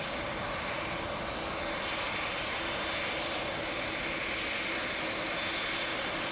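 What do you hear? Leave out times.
Jet airliner engines running at low thrust on the ground: a steady roar with several high, even whining tones and no spool-up.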